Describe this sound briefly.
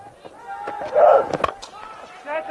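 Stadium crowd voices, a loud shout.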